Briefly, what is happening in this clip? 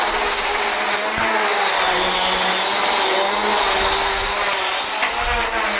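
Central vacuum running with its electric beater-bar power head pushed back and forth over a mat, switched on from the newly replaced handle switch: a steady rushing whine whose pitch wavers a little with each stroke. The vacuum is working again and picking up stones and debris.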